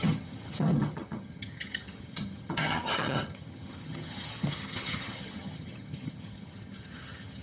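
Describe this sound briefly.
A scraper scraping dried acrylic paint off a glass palette.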